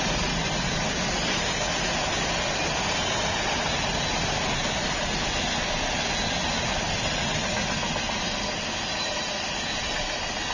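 Mixed freight train of tank cars, covered hoppers and boxcars rolling past at speed: a loud, steady rumble of steel wheels on rail, with a few sharper knocks near the end.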